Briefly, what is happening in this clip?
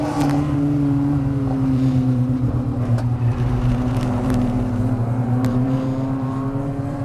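Spec Miata's four-cylinder engine heard from inside the car, running at fairly steady high revs with small rises and dips in pitch.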